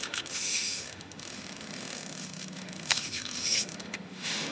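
Small spinning reel on an ice-fishing rod being cranked to reel a hooked fish up through the hole, its gears whirring and clicking, with one sharper click about three seconds in.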